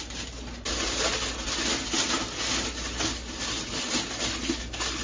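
Aluminium foil crinkling and crackling as it is pressed and tucked around a mixing bowl over a pot, sealing the gap where steam escapes from a makeshift double boiler. It starts sharply less than a second in.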